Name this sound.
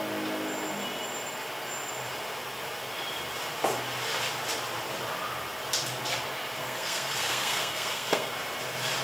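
room tone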